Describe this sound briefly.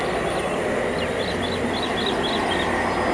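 Twin PT6A turboprops of a Beechcraft King Air 350i running at taxi power: a steady rushing hiss with a high turbine whine.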